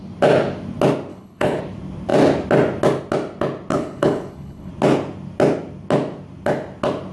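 Two hands clapping the paó, the rhythmic salute of clapped hands in Afro-Brazilian ritual that closes an offering to Exu and Pombagira. Sharp claps come in groups: three slow claps, then a quicker run of seven, then after a short pause another quick run. Each clap is followed by a short echo.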